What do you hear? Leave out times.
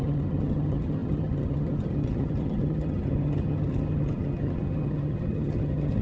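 Steady low rumble and hum of an Airbus A320-family airliner's jet engines at taxi power, heard inside the passenger cabin as the plane taxis.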